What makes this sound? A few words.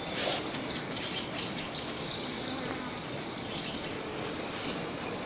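insects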